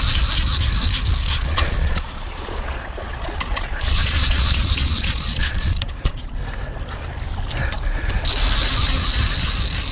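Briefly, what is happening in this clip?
Fishing reel clicking and whirring under heavy load as a big sturgeon is played on a tight drag, over a steady low rumble.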